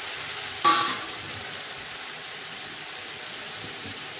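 Freshly added chopped tomatoes and onions sizzling in hot oil in a metal pot, a steady hiss, with two short metallic clinks of the slotted spoon against the pot, about a second in and near the end.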